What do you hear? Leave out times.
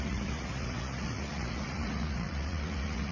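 Mattervispa river in flood, a fast brown torrent rushing through its concrete channel: a steady loud roar of water with a deep low hum under it.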